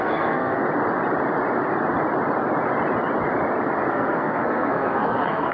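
Steady outdoor background rush, even and unchanging, with no distinct events.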